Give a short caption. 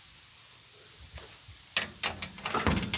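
Handling noise from an angler landing a fish with a rod and reel.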